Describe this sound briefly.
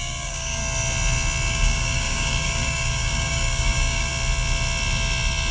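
Ultrasonic cleaner running with water circulated through its tank by a small pump: a steady buzzing whine of many high tones over a low hum.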